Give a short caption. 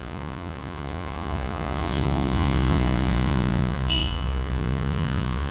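Street traffic.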